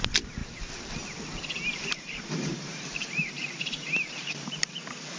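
A bird chirping over and over in short arched notes, with a few sharp clicks as a baitcasting reel is handled.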